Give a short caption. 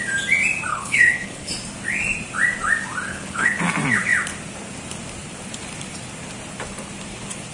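A bird chirping.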